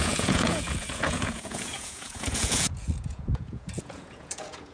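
Mountain bike riding down over rocks: tyres rumbling and the bike knocking on the rock, with wind noise, the loudest knocks about half a second in. About three seconds in it cuts off to a quieter stretch with a few scattered clicks and knocks as a bike is wheeled and lifted.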